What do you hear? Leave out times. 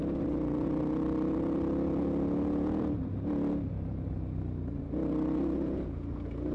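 KTM 1190 Adventure R's V-twin engine pulling on a gravel road, its pitch rising and falling again and again as the throttle is rolled on and off. Scattered sharp clicks of gravel come from under the tyres.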